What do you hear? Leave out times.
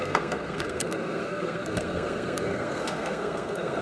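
Primus Omnilite Ti multi-fuel camping stove burning steadily under a frying pan of meatballs, with a few sharp ticks from the cooking meat.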